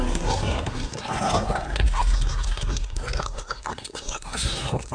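Wet chewing and crunching sounds, a run of irregular crackles and clicks over a low rumble.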